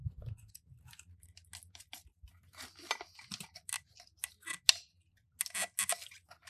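Irregular clicks, scrapes and rustles of hands working a thin kite batten down through the blocked fuel-cooler outlet of an outboard motor, the rod rubbing against plastic and hoses. There is one sharp click about four and a half seconds in and a busier patch of scraping shortly after.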